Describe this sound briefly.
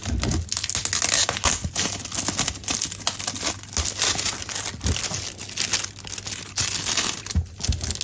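Cardboard mailing box being torn open by hand along its perforated tear strip, with irregular tearing, rustling and crinkling of the packaging.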